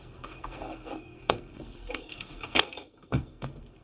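Irregular clicks, knocks and rubbing, a few sharp ones standing out, over a faint low steady hum.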